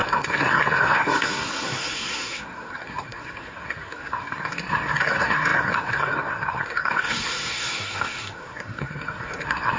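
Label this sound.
bubbles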